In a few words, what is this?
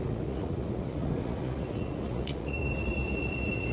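turnstile reader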